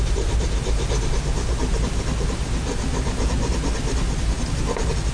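Oil pastel stick rubbed flat on its side across a painted wooden panel: faint, scratchy rubbing in quick repeated strokes, with one sharper tick about four and a half seconds in.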